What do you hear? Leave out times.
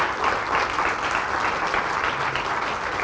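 Audience applauding.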